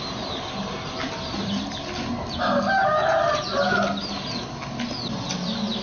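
Chickens calling: a louder chicken call of about a second, starting about two and a half seconds in, with a shorter call just after, over repeated short, high peeping chirps.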